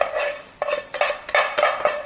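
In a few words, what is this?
saucepan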